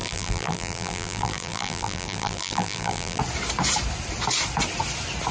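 Tennis ball being hit repeatedly with a racket against a wall in a short rally: sharp pops of the ball off the strings and the wall, about two to three a second at an uneven beat.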